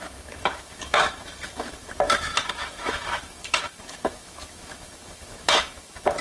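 A fork and spoon clinking and scraping against a metal tray while scooping up instant noodles, in irregular strokes, with the loudest scrapes about five and a half seconds in and near the end.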